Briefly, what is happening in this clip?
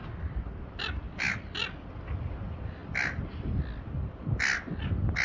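A flock of gulls calling: many short squawks in quick succession.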